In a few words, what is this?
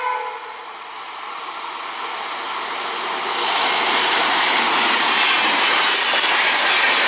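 train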